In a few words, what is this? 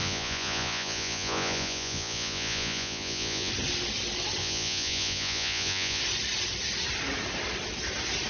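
CNC lathe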